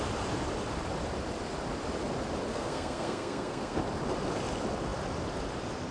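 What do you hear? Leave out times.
Waves washing and breaking in a rough inlet, with wind buffeting the microphone and the steady hum of a boat's motors.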